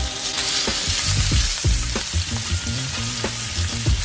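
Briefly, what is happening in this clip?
Lamb chops sizzling steadily in hot olive oil in a frying pan as more chops are laid in one at a time.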